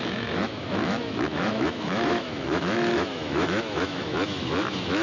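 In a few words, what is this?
motocross bike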